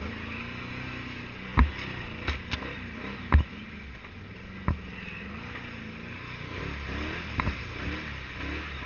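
Can-Am Outlander XMR 1000R ATV's V-twin engine running under way, heard from a helmet-mounted action camera, its pitch rising and falling with the throttle in the last few seconds. Half a dozen sharp knocks come through as the quad jolts over the rough, muddy trail.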